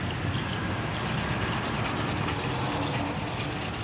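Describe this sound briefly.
Sandpaper rubbed steadily back and forth over the linings of a Daihatsu Ayla's rear drum brake shoes to clean them.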